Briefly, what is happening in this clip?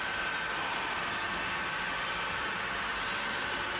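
Automatic linear weight filler for 20 L oil bottles running.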